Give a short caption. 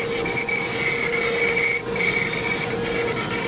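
Floor-standing bandsaw cutting a curve through a thick hardwood panel: a steady high whine from the blade over the rasp of the cut.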